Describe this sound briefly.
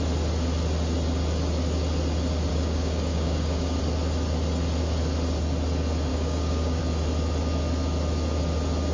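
Truck-mounted water well drilling rig running steadily while drilling with the big down-the-hole air hammer. It makes a constant low engine drone with a thin steady whine above it.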